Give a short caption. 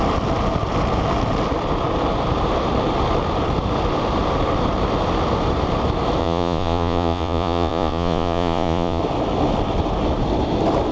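Steady loud rush of wind over the microphone and the hum of a gravity speed trike's wheels rolling fast on rough asphalt, with no engine sound.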